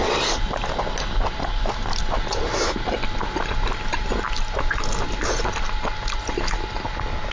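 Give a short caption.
Close-miked wet chewing and biting of soft braised large intestine.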